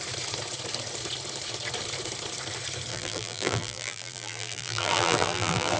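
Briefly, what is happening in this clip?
Water gushing steadily from a top-loading washing machine's fill into the drum, splashing onto a soapy load of clothes.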